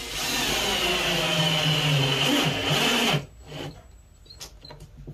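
Milwaukee M18 cordless drill/driver running steadily for about three and a half seconds as it drives a screw through the drawer box into the drawer face, then stopping abruptly. A few light clicks follow.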